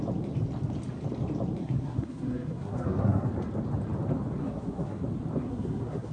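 Heavy rain pouring down, with a low rumble of thunder that swells about two and a half seconds in.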